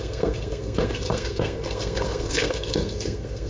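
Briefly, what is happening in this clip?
A wooden spoon stirring thick tomato sauce in an enamelled cast-iron pot. The sound is faint and wet, broken by a handful of small taps of the spoon against the pot.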